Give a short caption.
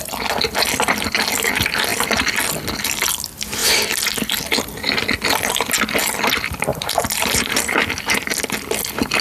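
Close-miked wet chewing of a mouthful of rice and fried Spam: sticky mouth clicks, squelches and smacks in a dense, irregular run, with no pause.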